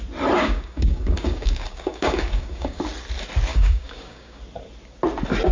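A sealed trading card box being unwrapped and handled: plastic wrap crinkling and tearing, cardboard scraping as the inner box slides out of its sleeve, with a few soft knocks.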